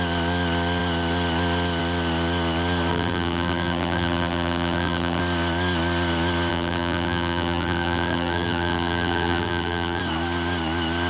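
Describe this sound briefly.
CHING YEE CY80 mini power tiller's small engine running steadily under load as its rotary tines churn weeds and soil. Its pitch sags briefly now and then as the tines bite.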